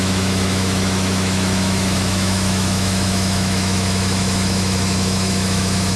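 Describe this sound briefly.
Wood-Mizer LT35 hydraulic sawmill.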